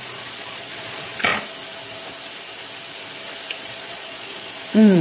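A steady hiss fills the background, with a faint steady hum under it. About a second in comes a brief sharp noise, and near the end a woman's voice gives a short hum that falls in pitch.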